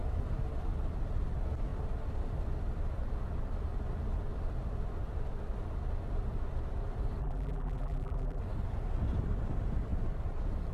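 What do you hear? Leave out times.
Scania 164L T580 V8 truck cruising at highway speed: a steady low rumble of engine and road noise that does not rise or fall.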